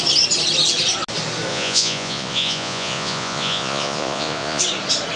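Many caged parrots chattering with short, high chirps and squawks. There is a brief break in the sound about a second in.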